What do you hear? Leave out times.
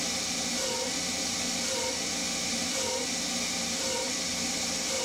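Hercus PC200 benchtop CNC lathe turning 6061 aluminium with an air mister blasting at the cut: a steady loud hiss of air over the hum of the spindle and an air compressor.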